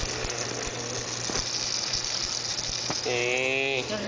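Meat sizzling in oil in a stainless steel frying pan, with a few sharp clicks of a metal spatula and fork against the pan. Near the end a short held voice-like tone is the loudest sound.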